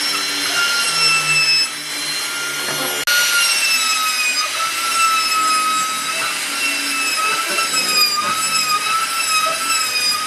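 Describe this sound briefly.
Compact trim router running and cutting wood, a steady high whine that wavers slightly in pitch as the bit bites into the wood.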